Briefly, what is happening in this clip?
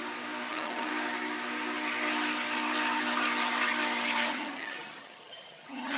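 Norfolk & Western 611's steam chime whistle blowing a chord in long blasts, broken by short gaps, over a steady hiss of steam as the locomotive draws near.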